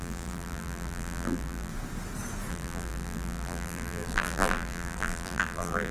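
Steady low hum of the lecture room's background, with a few short, sharp sounds in the last second and a half.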